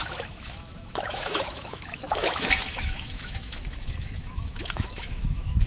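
Water trickling and splashing in uneven spurts as a wet bamboo fish trap is tipped and shaken over a metal pot, small fish and water dropping into it.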